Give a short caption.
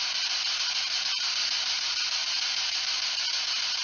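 Ghost box radio sweeping through stations, giving a steady hiss of radio static.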